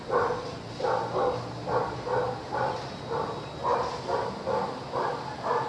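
Dog barking repeatedly in short, evenly spaced barks, about two a second.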